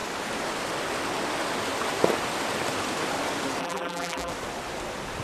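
Steady rushing of a rocky mountain creek, an even hiss of running water, with a short sharp tap about halfway through and another near the end.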